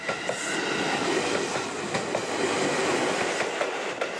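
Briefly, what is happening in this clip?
Seibu 101 series electric train running close by, its wheels clicking over rail joints with some squeal.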